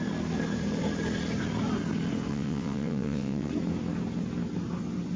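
A motor engine running steadily: an even, low drone with no change in pitch.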